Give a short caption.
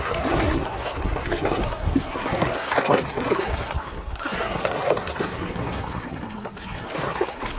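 Kayak paddling on calm water: the paddle blades dip and pull through the water.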